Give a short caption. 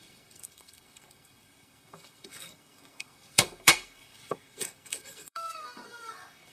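Cleaver chopping lemongrass stalks on a wooden chopping block, sharp knocks in short clusters of two to four.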